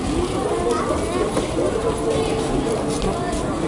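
Indistinct chatter of several people's voices, with a few light clicks.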